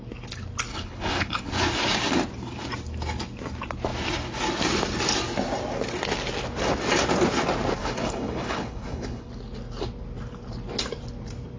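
Close-up biting and chewing of a crunchy, hot homemade pizza, with irregular crackling and handling clicks; one sharp knock about two seconds in is the loudest sound.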